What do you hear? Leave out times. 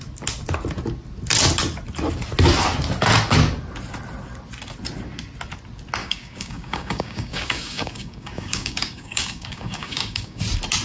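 Plastic parts of a Gigabyte G5 laptop being handled during disassembly: scattered clicks and knocks as the antenna wire is worked free and the palmrest-keyboard assembly is separated from the display.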